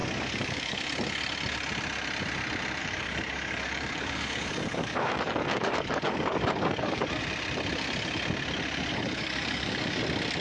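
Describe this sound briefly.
Wooden fishing boat's inboard engine running steadily.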